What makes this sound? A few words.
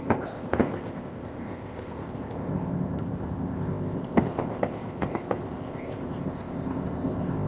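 fireworks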